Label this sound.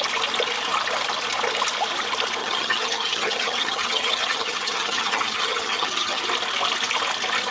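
flowing water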